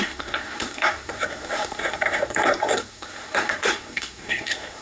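Scattered light clicks and taps of small metal parts: a Torx T8 screwdriver working the head-assembly screw of an opened hard disk, then being set down, and the head arm being handled.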